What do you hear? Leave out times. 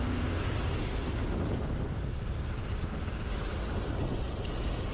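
Motorcycle on the move: a steady rush of wind buffeting the microphone, mixed with the bike's engine running.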